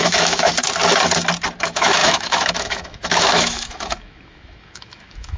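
Rapid clicking and rattling handling noise that stops about three and a half seconds in.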